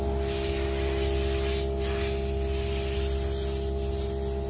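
Compressed air hissing from a small pneumatic blow nozzle, blown in uneven surges through a car's radiator fins to clear out dust, over a steady hum.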